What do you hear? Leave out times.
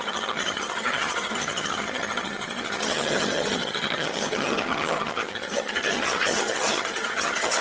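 Electric hand mixer running steadily, its whisk beaters beating eggs and sugar in a metal saucepan, with irregular clicks and clatter of the beaters in the pan.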